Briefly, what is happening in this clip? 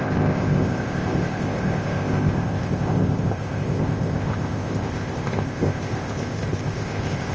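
Motorcycle engine running steadily as it rides, its pitch stepping up or down a few times with speed.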